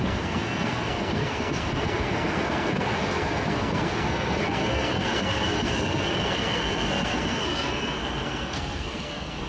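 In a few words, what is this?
electric train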